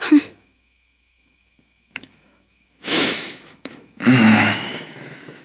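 A man sighing: a breathy exhale, then a longer voiced sigh about a second later, with soft clicks in between.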